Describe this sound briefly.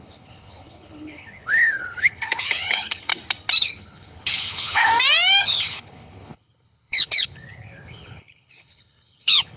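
Rose-ringed parakeets (Indian ringneck parrots) calling: a string of shrill squawks and screeches that glide up and down in pitch, many short calls with abrupt stops and pauses between them.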